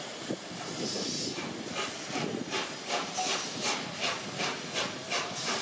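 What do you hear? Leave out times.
Steam locomotive 60163 Tornado, a three-cylinder Peppercorn A1 Pacific, pulling its train away under power: a steady rhythm of exhaust beats with steam hissing.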